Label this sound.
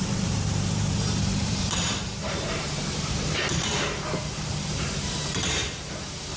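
tool knocks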